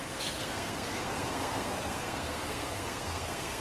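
Steady rushing noise of running water, even and unbroken.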